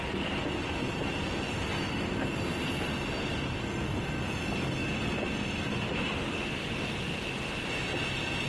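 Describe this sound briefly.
Freight cars rolling slowly past on steel wheels.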